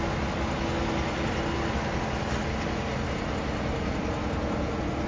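Steady low rumble and hum of an idling vehicle engine, with one brief light click about two and a half seconds in.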